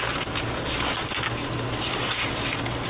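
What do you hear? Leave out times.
Paper scraps rustling and crinkling as hands sort through a pile of them, with irregular sharp ticks and taps scattered throughout.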